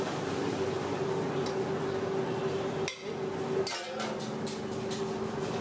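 Several sharp clinks and knocks of metal cookware and utensils, more of them in the second half, over a steady hum.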